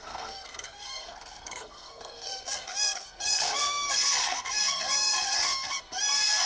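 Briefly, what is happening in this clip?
A large flock of common cranes calling.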